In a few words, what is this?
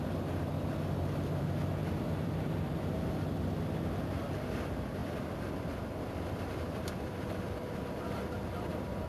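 bus engine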